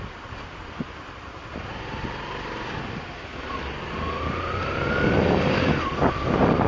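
Motorcycle engine idling quietly, then pulling away about four seconds in, its pitch rising as it accelerates. Wind noise on the helmet camera builds near the end as speed picks up.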